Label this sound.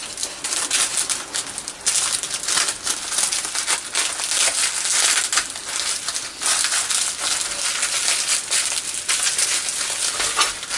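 cling film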